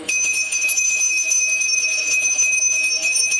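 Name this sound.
hand bell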